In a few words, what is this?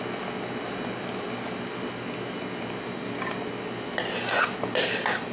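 utensil scraping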